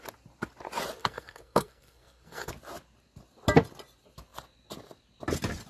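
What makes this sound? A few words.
knife chopping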